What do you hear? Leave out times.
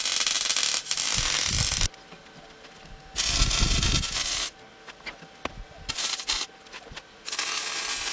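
MIG welder laying a series of short welds on the steel tube chassis.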